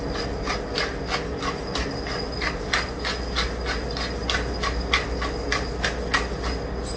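Hand pepper grinder twisted to grind peppercorns: a steady run of dry ratcheting clicks, about three to four a second, that stops about six and a half seconds in.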